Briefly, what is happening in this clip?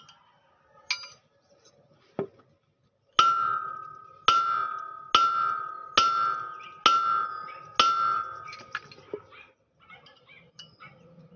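Hammer blows on a Ford Ranger's steel brake rotor disc to knock it loose from the hub: a few light metal clinks.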